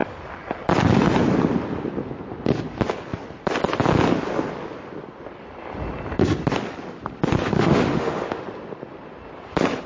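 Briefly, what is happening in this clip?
Aerial fireworks shells bursting: many sharp bangs and pops in quick succession.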